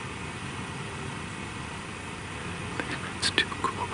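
A man whispering close to the microphone. For the first three seconds there is only a steady faint hush, then hissy whispered words come in near the end.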